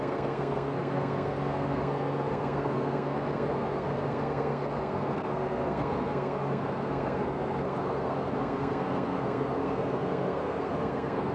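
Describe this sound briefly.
Interior running noise of a Suzuki Every kei van with Auto Gear Shift, heard from the cargo area while it cruises at steady speed. The three-cylinder engine drones under steady road and tyre noise, with no gear change.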